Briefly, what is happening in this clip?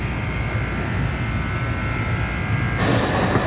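Railroad locomotive sound.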